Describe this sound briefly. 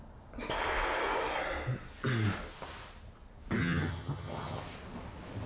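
A man lets out a long, heavy breath.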